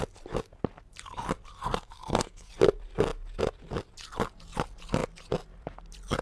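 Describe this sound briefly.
Crushed ice being bitten and chewed, picked up close by a lapel microphone: a rapid, continuous run of sharp crunches.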